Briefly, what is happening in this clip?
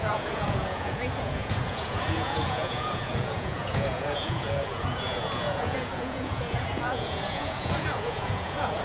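Busy volleyball-hall ambience: a steady babble of many voices from players and spectators across several courts, with volleyballs being hit and bouncing, and a few short high squeaks of sneakers on the court.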